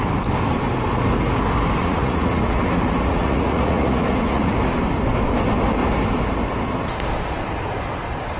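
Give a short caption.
Road traffic: vehicles passing one after another, each swelling and fading.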